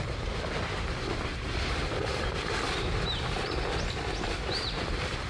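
Fabric of a light nylon work jacket rustling as it is pulled on. A bird gives several short chirps in the background in the second half.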